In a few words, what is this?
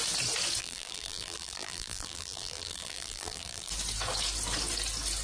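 frying oil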